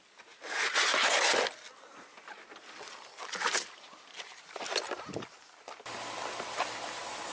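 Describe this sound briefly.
A few knocks and clatters at an SUV's rear door while tools are fetched.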